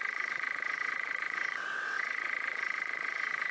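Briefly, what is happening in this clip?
European nightjar churring.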